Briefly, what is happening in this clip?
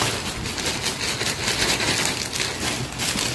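Foam packing peanuts pouring from a plastic bag into a cardboard box: a steady clattering rustle of light foam pieces with crinkling of the bag.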